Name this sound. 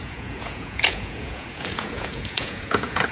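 click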